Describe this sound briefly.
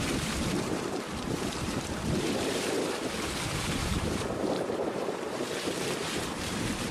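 Steady wind buffeting the microphone over the wash of sea water against a small fishing boat's hull.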